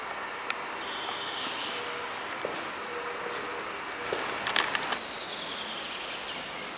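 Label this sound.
bird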